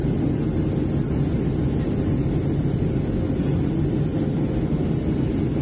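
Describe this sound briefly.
Steady cabin noise of a jet airliner in flight after takeoff, heard from a window seat: an even, unbroken rush of engine and airflow noise, strongest in the low range.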